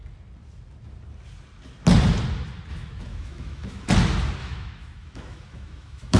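Three aikido breakfalls (ukemi) on tatami mats, about two seconds apart. Each is a loud slap of body and hand hitting the mat, followed by about a second of echo from a large hall.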